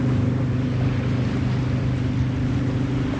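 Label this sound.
engine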